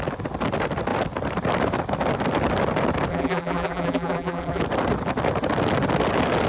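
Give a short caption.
Wind rushing and buffeting the microphone on a moving motorcycle.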